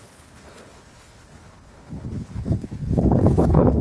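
Wind buffeting the phone's microphone: a low, gusty rumble that starts about two seconds in and quickly grows loud, over a quieter steady background before it.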